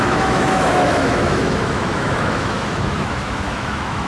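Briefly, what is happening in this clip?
Scania truck on the move: steady engine and road noise.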